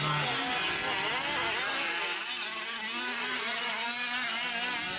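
Two-stroke gas engines of 1/5-scale RC racing trucks running on a dirt track, several at once, their pitch rising and falling as the throttles open and close.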